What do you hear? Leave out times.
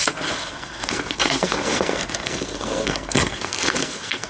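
Glossy paper leaflets and a printed catalogue being leafed through and handled.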